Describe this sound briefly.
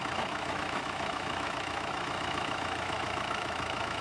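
McCormick-Deering WD-6 tractor's diesel engine running steadily, pulling a two-furrow plough. The engine's tone shifts abruptly several times.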